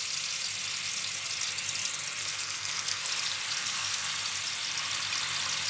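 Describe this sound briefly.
Blocks of tofu frying in hot oil in a stainless-steel wok.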